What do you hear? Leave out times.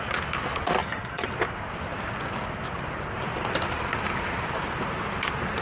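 Skateboards on concrete: scattered sharp wooden clacks of boards striking the ground.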